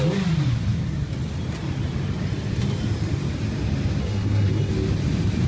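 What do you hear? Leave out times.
A column of motorcycles and sidecar outfits rides past at low speed, engines running in a continuous rumble. Now and then one revs.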